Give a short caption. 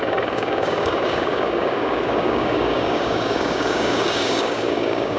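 Mil Mi-24 Hind attack helicopter flying past: its main rotor and twin turboshaft engines running loud and steady.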